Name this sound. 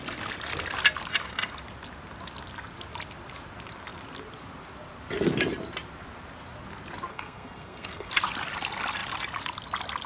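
liquid splashing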